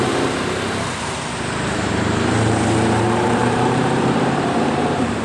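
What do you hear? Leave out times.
Diesel engines of heavy race-transporter trucks pulling away and passing close, the engine note rising and dropping again and again as they work up through the gears.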